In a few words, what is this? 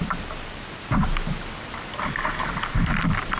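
waves on kayak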